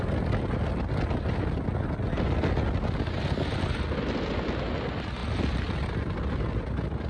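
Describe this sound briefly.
Wind buffeting the microphone of a phone held out of a moving car's window, a loud, rough, low rumble mixed with the car's road noise.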